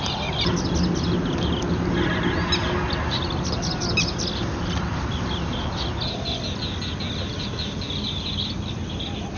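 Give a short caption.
Several birds chirping and calling in quick short notes, over a steady hiss of light rain.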